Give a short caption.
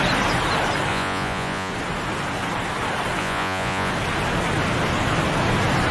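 Waterfalls rushing.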